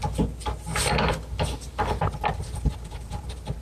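Light handling noises from gloved hands working plastic plumbing fittings: soft rubbing and small plastic clicks as a plastic water-supply T-adapter is fitted onto the base of a toilet tank. The rustling is busiest about a second in, with a couple of sharper clicks a little after two seconds.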